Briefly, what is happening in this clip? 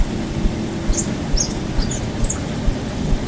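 Outdoor ambience: a steady low rumble with scattered short, high-pitched chirps and squeaks throughout.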